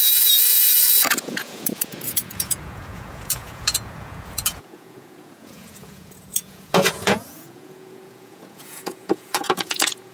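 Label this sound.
angle grinder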